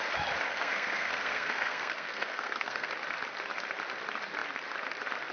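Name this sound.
audience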